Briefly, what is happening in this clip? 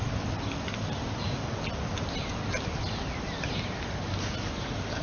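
Steady high insect trilling in the background.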